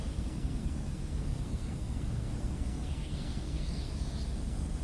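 A bird chirping in a short run of quick calls about three seconds in, over a low steady rumble.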